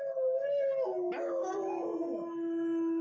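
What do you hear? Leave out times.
Dogs howling.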